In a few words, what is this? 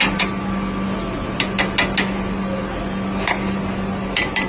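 brake pads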